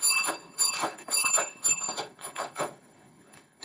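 Pinball match unit on a 1972 Williams Honey being stepped round by hand, its wiper fingers clicking from position to position over the contact board: a run of sharp metallic clicks, about three a second, with a bell-like ring over the first two seconds, then a few fainter clicks near the end.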